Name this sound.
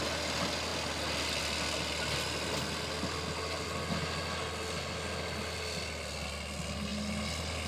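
bulldozer engine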